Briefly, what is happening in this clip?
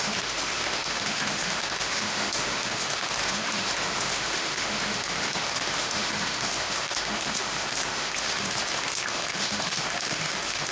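Steady rain falling, an even wash of rain noise with many sharp individual drop taps scattered through it.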